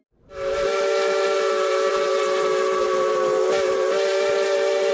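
Steam locomotive whistle blowing one long, steady blast from about half a second in: a chord of several held tones over steam hiss, with a brief wobble in pitch midway.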